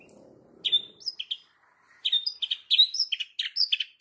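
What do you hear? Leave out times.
White-rumped shama (murai batu) singing.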